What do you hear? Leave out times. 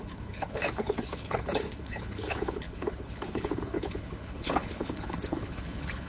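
A bicycle being ridden, rattling and clattering irregularly over a steady low hum.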